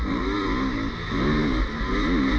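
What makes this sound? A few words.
dirt bike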